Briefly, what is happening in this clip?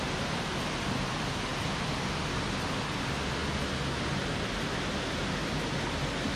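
Loud, steady rush of water cascading over rocks in a waterfall.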